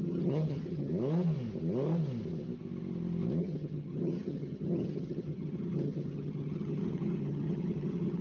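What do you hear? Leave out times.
2008 Honda CBR600RR's inline-four engine idling through a Yoshimura RS-5 carbon-fibre slip-on exhaust.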